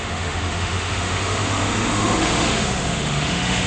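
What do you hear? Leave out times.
Farm tractors driving past one after another, their diesel engines running with a steady low drone.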